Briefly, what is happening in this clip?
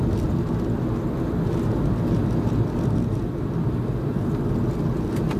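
Steady low rumble of a car's engine and tyres on the road, heard from inside the cabin while driving.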